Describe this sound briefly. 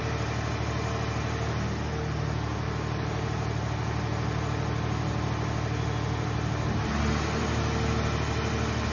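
Hydraulic scrap-car baler running under load with a steady low hum as it crushes a car body.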